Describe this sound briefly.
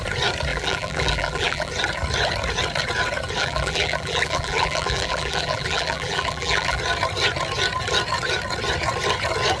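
Metal spoon stirring a watery mix of sugar and starch in a metal pan: a quiet start.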